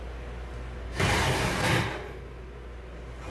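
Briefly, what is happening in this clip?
Oven being opened.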